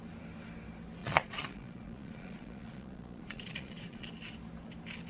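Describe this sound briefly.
Kitchen handling sounds.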